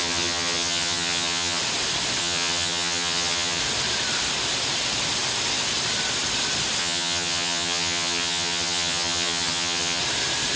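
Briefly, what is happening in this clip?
Steady, even rushing of falling water.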